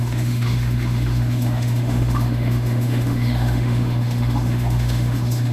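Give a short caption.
Aquarium water bubbling and trickling steadily, from the tank's filter and air bubbler, over a steady low hum.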